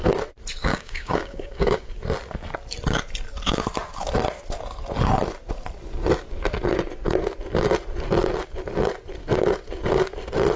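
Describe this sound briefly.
Close-miked crunching and chewing of a crumbly, green-coloured block of sweet ice, bitten off in pieces.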